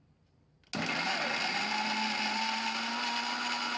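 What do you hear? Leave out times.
Electric mixer grinder with a stainless steel jar grinding beetroot, green chilli and garlic into a paste.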